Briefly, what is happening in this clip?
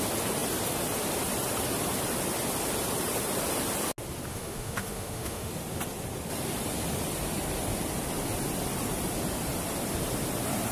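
Fast mountain river rushing over rocks and small rapids, a steady sound of running water.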